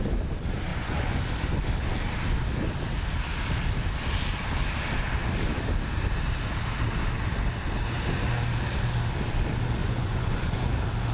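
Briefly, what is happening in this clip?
Binter ATR 72-600 turboprop's engines and propellers running, heard through heavy wind on the microphone.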